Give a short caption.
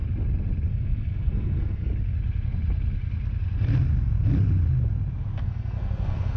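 Royal Enfield Shotgun 650's 648 cc parallel-twin engine running steadily while the bike is ridden.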